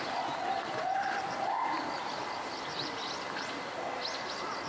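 Small birds chirping throughout, with a few short mid-pitched calls in the first two seconds.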